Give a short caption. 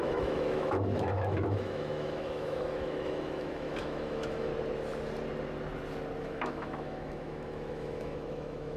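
Scania truck's diesel engine idling steadily while the lowbed trailer's detachable gooseneck is uncoupled.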